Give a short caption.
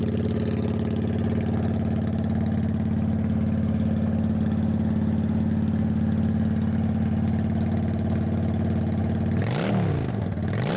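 2005 Honda Shadow Aero VT750CA's 750cc liquid-cooled carbureted V-twin, breathing through aftermarket Vance & Hines staggered chrome pipes, starts up at once and idles steadily.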